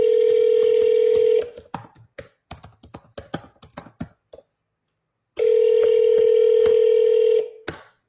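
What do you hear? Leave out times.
Outgoing-call ringback tone heard through a smartphone's speaker.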